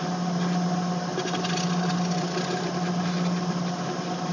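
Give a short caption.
A steady low hum.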